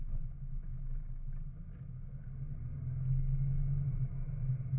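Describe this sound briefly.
Ford Ranger pickup being driven, heard from inside the cab.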